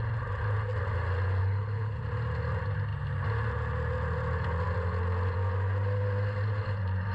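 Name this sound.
race car engine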